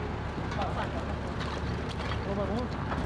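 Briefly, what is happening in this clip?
Voices talking over a steady low rumble of vehicle engines and traffic, heard as a video's soundtrack played back in a hall.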